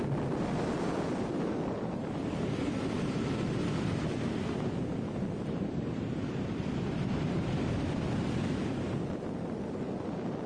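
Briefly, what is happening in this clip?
Rushing airflow over a hang glider in flight, blowing across the wing-mounted camera's microphone.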